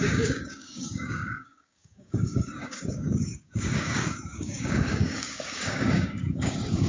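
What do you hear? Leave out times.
Heavy, uneven breathing and footsteps crunching through deep snow from someone walking through it.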